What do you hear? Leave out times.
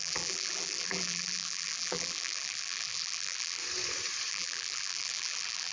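Diced chicken sizzling steadily in butter with garlic in a non-stick wok, being sautéed until its colour changes.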